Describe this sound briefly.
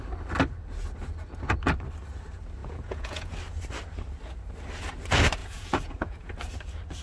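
Hard plastic clicks and knocks as the rear dash vent and USB port panel of a Tesla Model 3 is pressed by hand back into the console and its trim clips snap into place.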